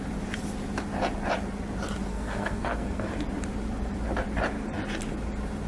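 Spoon stirring sesame seeds into thick black honey (molasses) in a glass bowl: faint, irregular scrapes and light taps against the glass.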